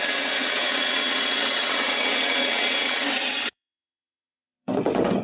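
Band saw running steadily as its blade cuts through a clear plastic sheet. The sound cuts off suddenly about three and a half seconds in. About a second later comes a brief half-second handling noise.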